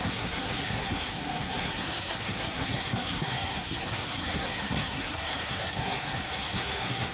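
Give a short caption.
Audi S5's 3.0 TFSI V6 idling steadily, heard from inside the cabin.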